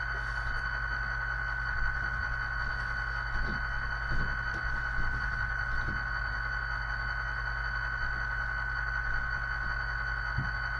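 HO scale ScaleTrains diesel locomotive model standing still and giving off a steady high-pitched whine over a low hum, with a few faint clicks about three and a half to six and a half seconds in.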